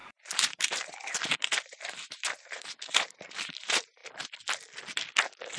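Irregular crunching and rustling, many short crisp strokes a few times a second, starting abruptly just after the start.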